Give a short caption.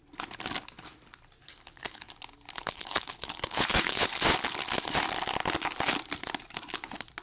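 Clear cellophane wrapper of a football card cello pack crinkling and tearing as gloved hands rip it open and handle it. The crinkling comes in three loud spells, with quieter rustling and small clicks between.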